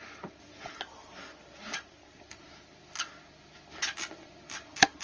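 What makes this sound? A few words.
cat claws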